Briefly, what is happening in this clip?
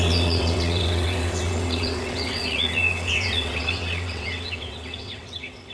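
Small birds chirping and singing over a low, steady hum.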